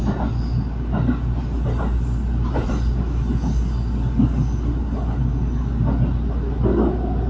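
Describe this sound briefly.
Running noise of a train carriage in motion: a steady low rumble from the wheels on the rails.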